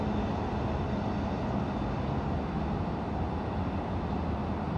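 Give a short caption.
Freight train moving through the rail yard: a low rumble of wheels on track with a high-pitched squeal over it, both fading steadily as the train draws away.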